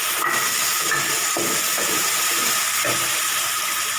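Onion-tomato masala frying in oil in a metal kadai with a steady sizzle, while a wooden spatula stirs and scrapes it, knocking against the pan about five times in the first three seconds.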